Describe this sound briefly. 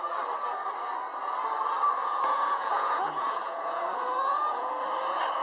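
A crowded flock of laying hens clucking and chattering all at once, many calls overlapping into a continuous murmur.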